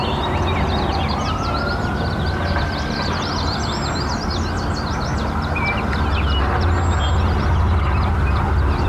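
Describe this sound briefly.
Outdoor ambience: many small birds chirping over a steady rushing background.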